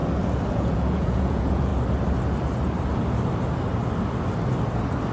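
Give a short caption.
Steady low outdoor rumble with a faint hum in it.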